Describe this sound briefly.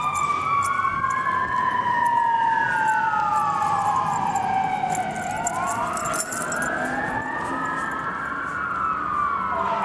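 Sirens wailing.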